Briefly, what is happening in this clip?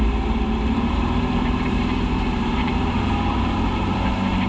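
Side-by-side UTV engine running steadily at cruising speed.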